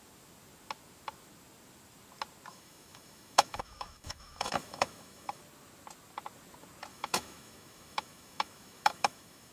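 Irregular sharp clicks and ticks, a dozen or so spread unevenly, with a quick flurry of crackling about three and a half to five seconds in.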